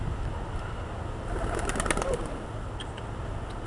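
A bird calling briefly about halfway through, among a short run of clicks, against quiet outdoor background.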